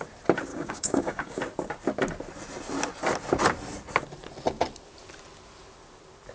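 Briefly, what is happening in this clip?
A cable being pushed through a car's roof headliner and plastic interior trim.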